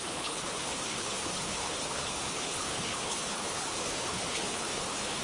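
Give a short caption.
Heavy rain falling steadily, a dense even hiss of drops on surfaces.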